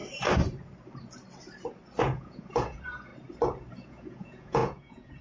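Hands pulling apart and dropping ghee-coated shredded kunafa dough into an aluminium baking tray. The sound is soft rustling with about five louder brief rustles or taps at irregular intervals.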